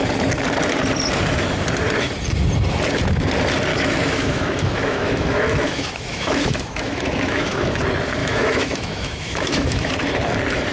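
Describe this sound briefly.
Mountain bike ridden fast down a rocky enduro trail: tyres on dirt and rock with frequent knocks and rattles from the bike. A steady buzz runs underneath and breaks off in short gaps, and there are a few brief high squeaks.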